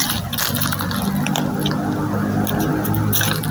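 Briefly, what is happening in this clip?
A dog chewing and crunching its food, with irregular sharp crunches of teeth on something hard, such as bone or biscuit.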